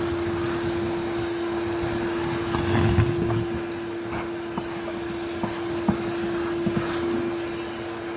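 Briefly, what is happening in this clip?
Ridgid NXT wet/dry shop vacuum running steadily with a constant hum and rushing suction through its hose, with occasional clicks as it picks up debris.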